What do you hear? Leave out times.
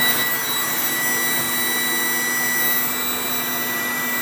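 Trifo Max robot vacuum running on carpet: a steady motor whine with a high tone over the rush of suction.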